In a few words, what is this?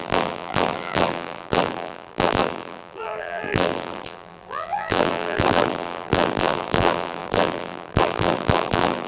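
gunfire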